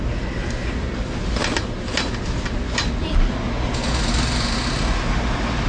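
Laundry being handled and pulled off a metal folding drying rack: a few sharp clicks and clinks in the middle, then fabric rustling near the end, over a steady low room hum.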